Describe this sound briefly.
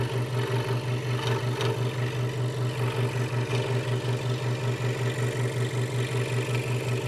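Hegner Multicut 2S scroll saw running steadily, its reciprocating blade cutting letters out of a thin wooden board with a rapid, even pulsing hum.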